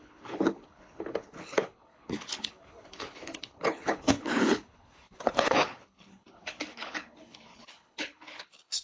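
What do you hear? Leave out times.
Close-up handling sounds: a string of sharp clicks and knocks from plastic household gadgets and a taped cardboard parcel being handled, with short rustles in between.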